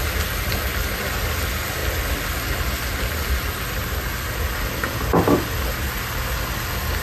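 Tilapia fillets frying in butter in a pan, a steady sizzle. A single brief knock about five seconds in.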